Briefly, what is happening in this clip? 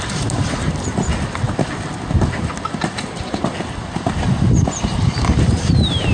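Hoofbeats of a horse cantering under saddle on a sand arena, a run of low thuds.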